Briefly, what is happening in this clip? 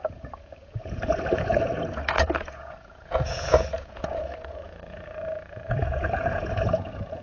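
A scuba diver breathing underwater through a regulator.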